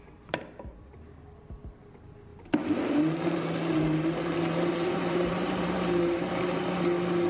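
Countertop blender switched on about two and a half seconds in, then running steadily with a low motor hum and a steady whine as it blends cooked jasmine rice and water into batter.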